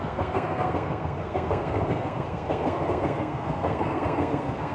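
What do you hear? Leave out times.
Indian Railways passenger coaches rolling past, their wheels clattering steadily over the rail joints.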